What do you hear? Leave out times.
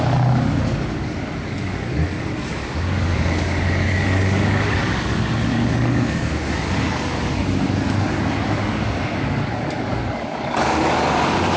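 A line of heavy trucks driving past, their diesel engines running and pulling away over steady traffic noise.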